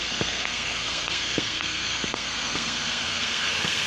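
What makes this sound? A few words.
van engine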